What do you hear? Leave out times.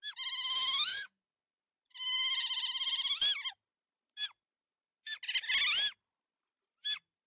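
Otter calling.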